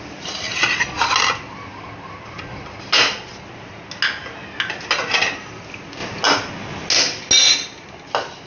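Kitchen utensils, a steel spoon and a plastic mixing bowl, being handled and set down on a countertop: soft rustling about half a second in, then a string of sharp clinks and knocks, the two loudest close together near the end.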